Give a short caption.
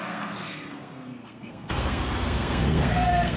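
Performance cars accelerating hard one after another.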